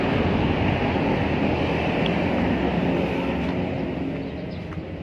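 A motor vehicle passing by on the road, loud at first and fading away over the last couple of seconds.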